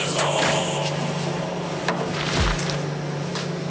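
Barracks dormitory room sound: a steady low hum with a few scattered knocks and rustles as soldiers make their beds, and a low thud about two and a half seconds in.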